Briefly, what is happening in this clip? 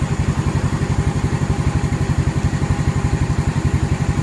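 Yamaha Mio-class automatic scooter's single-cylinder four-stroke engine idling steadily at about 1,400 rpm, an even fast putter.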